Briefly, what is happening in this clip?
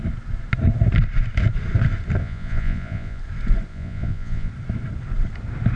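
Skis running fast over groomed corduroy snow, with wind on the microphone.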